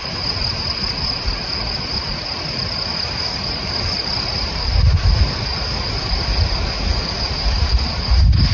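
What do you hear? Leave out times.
Steady high-pitched chirring of meadow insects runs unbroken.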